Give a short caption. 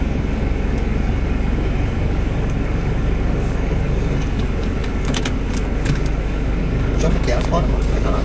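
Jeep Wrangler on the move, a steady low rumble of engine and road noise.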